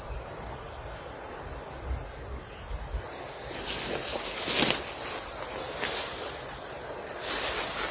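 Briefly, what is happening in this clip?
Insects.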